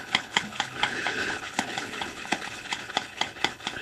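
Shaving brush being loaded on a puck of shave soap: faint scrubbing of bristles on the soap with irregular light clicks, several a second.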